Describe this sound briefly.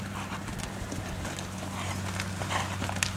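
Horse's hoofbeats as it trots on a soft arena surface.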